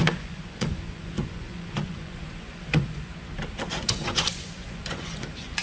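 Sharp clicks and light plastic-and-metal clatter as RAM sticks are unlatched and pulled from a server board's memory slots, about a dozen clicks spread over the few seconds, more of them in the second half. A faint steady low hum runs underneath.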